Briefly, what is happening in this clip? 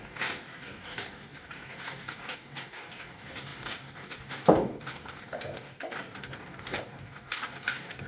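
Scattered clicks, knocks and rustles in a small room.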